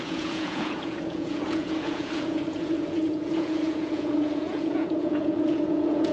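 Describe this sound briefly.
A boat's motor running steadily.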